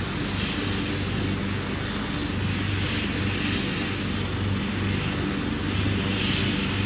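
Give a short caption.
Helicopter running steadily, its engine and rotors making a constant low hum.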